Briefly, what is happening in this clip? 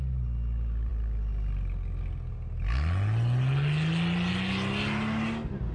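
Jeep Cherokee's engine revving hard as the chained tyres spin and churn through deep snow.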